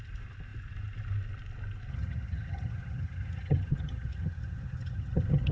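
Camera audio during freediving spearfishing: a steady low rumble of water moving around the camera, with one sharp knock about halfway through and a quick run of four knocks near the end.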